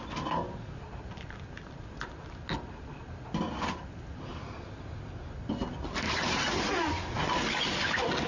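A few light clicks and knocks of glass tableware on a wooden table, then, about six seconds in, a long crackling rustle of a clear plastic clamshell food container being handled and set down.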